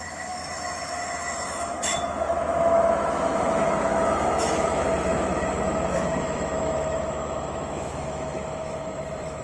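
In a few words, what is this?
train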